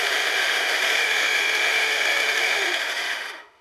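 Electric mini food chopper running steadily, its blade chopping crustless white bread into fine breadcrumbs. The motor sags slightly, then stops abruptly about three and a half seconds in.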